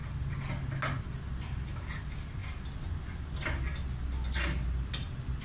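A few faint, sharp clicks and taps spread over several seconds, the clearest about half a second in: a rose-ringed parakeet's claws and beak on its metal perch as it climbs down.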